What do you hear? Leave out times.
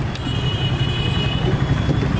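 Road traffic.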